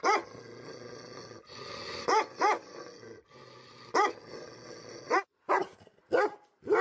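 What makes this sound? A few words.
dog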